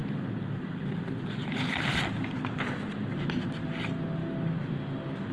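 Tissue paper rustling and crinkling as it is lifted out of a cardboard wallet box, loudest about one and a half seconds in, followed by a few light knocks and scrapes as the leather wallet is handled and lifted out.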